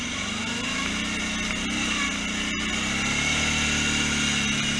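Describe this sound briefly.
ATV engine running steadily under the rider's driving over a rough grass trail.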